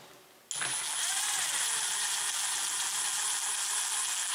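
Cordless power driver motor starting under the trigger about a second in, speeding up briefly, then running steadily with a high whine as it drives a screw into the back of a gel blaster.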